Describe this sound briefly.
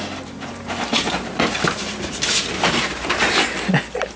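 Pit bull lunging at a fly on a window, her claws clicking and scrabbling on the windowsill and her snaps and bumps knocking against the glass. It makes a busy run of sharp clicks and knocks with a few much louder ones.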